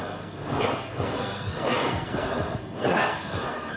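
A bodybuilder breathing hard in a quick rasping rhythm as he grinds through a high-rep leg press set, past thirty reps toward fifty. One louder strained breath comes about three seconds in.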